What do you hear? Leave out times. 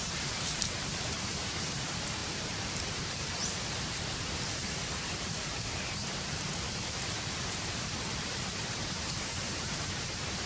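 Steady even hiss of background noise.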